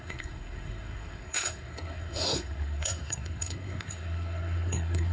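Close-up eating sounds of ramen noodles: two short slurps, one about one and a half seconds in and a longer one just after, with scattered small clicks and mouth smacks over a low steady hum.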